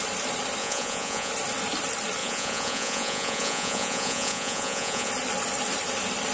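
Chicken pieces and vegetables frying in a large pan, a steady sizzle, as chunks of potato are tipped in from a cutting board.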